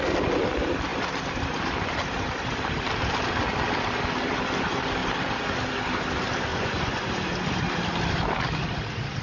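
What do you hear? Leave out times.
Polaris snowmobile engine running steadily while riding along the trail.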